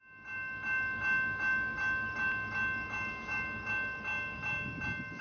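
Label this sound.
train horn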